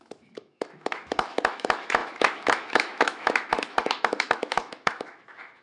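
Applause from a small audience in a meeting room, the separate hand claps distinct. It starts about a second in and dies away near the end.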